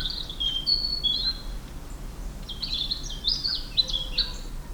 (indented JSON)
{
  "title": "Off Main Street, Helperthorpe, Malton, UK - churchyard soundscape ...",
  "date": "2019-12-29 07:50:00",
  "description": "church yard soundscape ... SASS ... bird calls from ... blackbird ... crow ... robin ... wren ... pheasant ... great tit ... tree sparrow ... long-tailed tit ... coal tit ... collared dove ... chaffinch ... wood pigeon ... treecreeper ... background noise ... dry leaves blown around ...",
  "latitude": "54.12",
  "longitude": "-0.54",
  "altitude": "84",
  "timezone": "Europe/London"
}